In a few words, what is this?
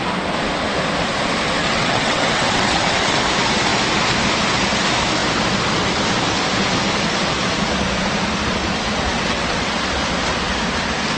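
waterfall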